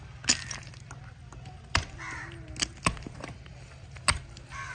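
A hand rammer (durmat), a long steel bar with a flat iron foot, pounding crushed brick into soft soil. About six sharp thuds land at uneven intervals as the soil and brick rubble are packed hard.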